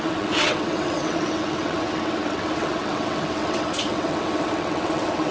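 Cabin noise inside a New Flyer XD60 diesel articulated bus: a steady hum of the engine and air conditioning, broken by two short hisses of air, about half a second in and about three and a half seconds in.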